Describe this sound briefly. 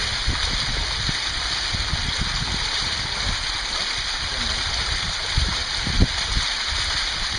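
Mountain stream running and splashing over rocks: a steady hiss of rushing water.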